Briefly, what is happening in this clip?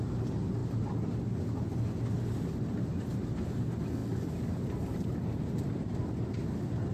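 Escalator running: a steady low mechanical rumble and hum, with occasional faint clicks.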